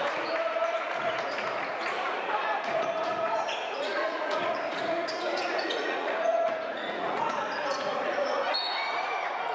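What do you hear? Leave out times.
Indoor basketball game sound in a large gym: a basketball bouncing on the hardwood court amid the steady chatter and calls of many spectators and players, echoing in the hall.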